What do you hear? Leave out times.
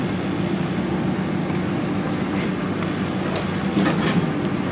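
Bar spoon clinking against a column of ice and the glass while a gin, lime and soda highball is stirred: scattered light clicks over a steady low hum.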